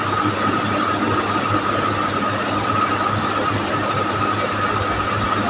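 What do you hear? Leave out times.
Steady background noise with no speech: an even hiss carrying a constant high whine and a low hum.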